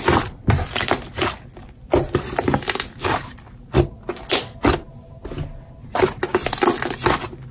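Soft, fluffy white clay slime being squished and pressed by hand, giving irregular sticky crackles and small pops.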